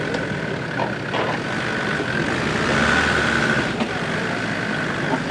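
Land Rover Discovery engine running at low revs as it crawls slowly over rutted off-road ground, getting a little louder about halfway through. A steady high whine runs underneath.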